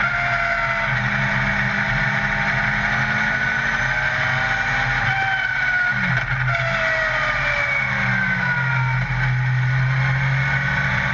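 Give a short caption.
Yamaha XJR1300 inline-four motorcycle engine of a Legend race car, heard from inside the cockpit while lapping under power. The engine note rises and falls several times.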